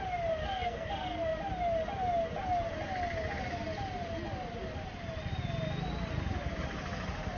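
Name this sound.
siren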